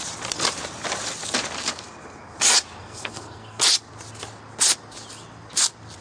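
Newspaper being sliced by a freshly sharpened Case pocket knife: four short cuts about a second apart, after light paper rustling. The edge passes through the paper easily, a sign that it is razor sharp.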